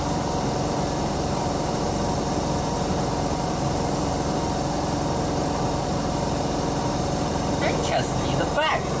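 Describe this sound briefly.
Zanussi ZWT71401WA washer-dryer on its 1400 spin with a load of soaking-wet towels: a steady motor whine over a low hum, holding an even speed throughout.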